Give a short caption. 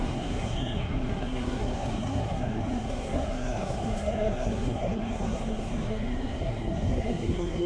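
JR East 205 series electric train running past with rolling wheel noise and a whine that falls slowly in pitch as the train slows.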